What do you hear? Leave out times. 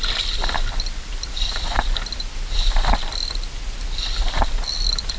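Wind rumbling on the camera microphone aboard a small boat while a fish is hooked on an ultralight jigging rod, with four sharp knocks and short high-pitched buzzes from the spinning reel as the fish pulls.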